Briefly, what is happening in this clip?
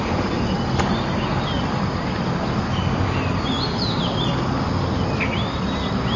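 Wild birds chirping.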